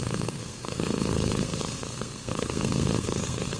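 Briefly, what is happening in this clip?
Tabby cat purring softly close up.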